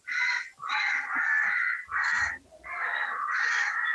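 A bird calling repeatedly: a run of about five harsh calls, each roughly half a second long, with short gaps between them.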